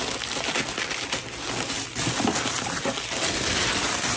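Paper packaging rustling and crinkling as contents are unwrapped from a box.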